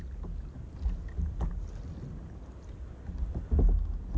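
Wind rumbling on the microphone and water moving around a fishing kayak at sea, with a few light clicks and knocks; the rumble grows louder about four seconds in.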